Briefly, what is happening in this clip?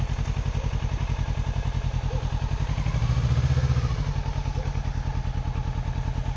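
Kawasaki sport motorcycle's engine idling steadily.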